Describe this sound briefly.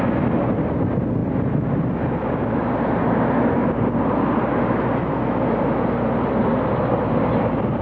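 Steady city street traffic noise: a continuous rumble and hiss of passing cars.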